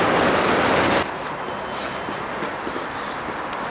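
Loud steady rushing outdoor noise that cuts off abruptly just over a second in, giving way to much quieter open-air ambience with faint soft steps and one brief high chirp.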